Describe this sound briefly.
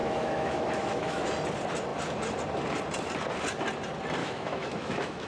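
A caboose and passenger coaches rolling past close by: a steady rumble of steel wheels on rail.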